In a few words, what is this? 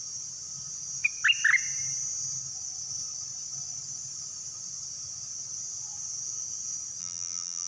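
bulbul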